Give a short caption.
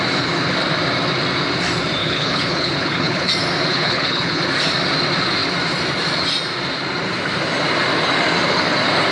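Freight train of flat wagons rolling past close by, with wheels clacking over rail joints and a steady high wheel squeal.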